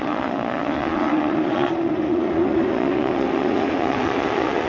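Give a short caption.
A pack of full-bodied stock cars running laps on a short oval track, their engines loud and continuous. The pitch climbs as the cars come round toward the grandstand.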